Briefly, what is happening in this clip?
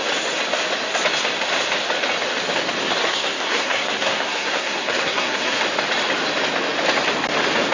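A freight train of empty steel grain hopper cars rolls past at a grade crossing, its wheels clicking and clacking over the rail joints.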